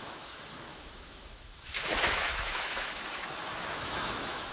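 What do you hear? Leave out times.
Ocean waves washing in.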